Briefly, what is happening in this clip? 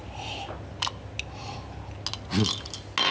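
Close, quiet human breathing sounds.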